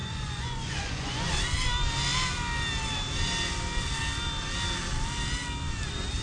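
Eachine E120 toy RC helicopter flying: a high motor-and-rotor whine that wavers up and down in pitch as the throttle changes, louder from about half a second in. A low rumble of wind on the microphone runs underneath.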